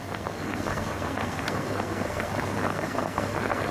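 Pork belly pieces boiling in broth in a wide pan: a steady stream of bubbling pops that gets busier and a little louder about half a second in.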